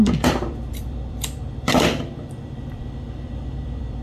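A person's short wordless vocal sound, a couple of light clicks, then a loud breathy burst about two seconds in, made while fiddling to thread yarn through a darning needle's eye.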